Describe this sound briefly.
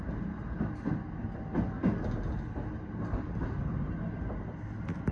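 Electric train running along the rails, heard from inside near the front.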